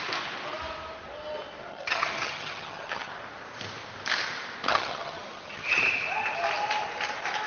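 Live ice hockey rink sound: sharp stick-and-puck knocks against the ice and boards, three of them in the middle, over the general noise of skating and a small crowd.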